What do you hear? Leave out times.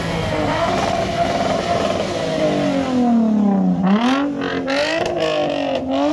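Car engine revving hard, its pitch climbing and falling again several times.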